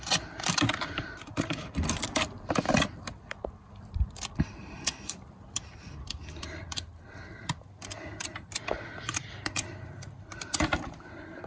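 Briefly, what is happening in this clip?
A small knife scraping and picking at a halved snow crab's body and shell while its gills and innards are cleaned out, making irregular sharp clicks and short scrapes.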